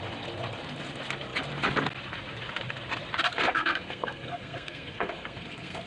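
Crackling and clicking handling noises as a live mud crab is bound with a plastic strap, with a loud cluster of crackles about three and a half seconds in and a single sharp click a little after.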